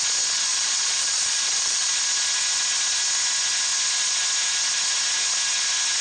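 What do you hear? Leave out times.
Oats pouring from the fill auger into the grain tank of a John Deere T670i combine harvester: a steady hiss of falling grain, with a steady high whine from the running machinery.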